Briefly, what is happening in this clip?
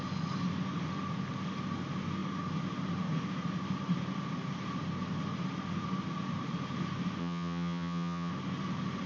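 Steady background hum and hiss with a thin, high, steady whine on top. It is the recording's noise floor, with no distinct events.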